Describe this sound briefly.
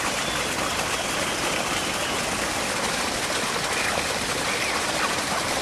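Steady rush of running water, even and unbroken, with faint thin high tones above it now and then.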